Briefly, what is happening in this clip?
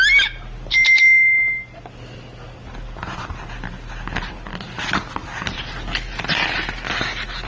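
Recorded dolphin whistles played through the sound book's small speaker.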